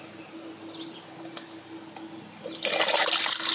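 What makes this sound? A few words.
pouring liquid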